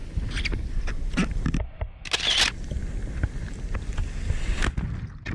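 Surf whitewater churning and splashing around a hand-held action camera, with a heavy rumble of water and wind buffeting its microphone. There are many short splashes and one loud splash about two seconds in.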